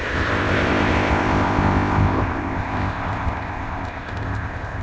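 Road noise of a passing vehicle, loudest in the first couple of seconds and then slowly fading.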